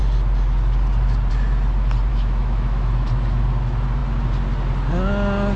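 Idling vehicle engines, a steady low hum. About four and a half seconds in, a pitched tone rises sharply and then holds.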